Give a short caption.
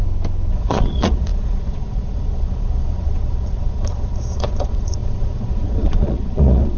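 Mercedes-Benz W123 230CE's 2.3-litre four-cylinder petrol engine idling steadily, heard from inside the cabin.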